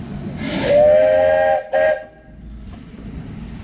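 Steam whistle on a 7¼ inch gauge miniature steam locomotive sounding two close notes together: one long blast of about a second and a half, then a short second blast.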